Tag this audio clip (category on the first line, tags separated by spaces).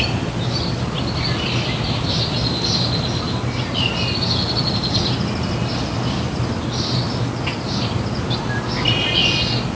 Soundscapes > Nature
nature field-recording park outdoors spring birds